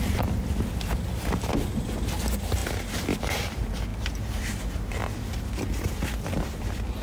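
A handful of scattered light clicks and knocks of hand tools and parts being handled during work in a car's engine bay, the sharpest a little under two seconds in, over a low steady hum.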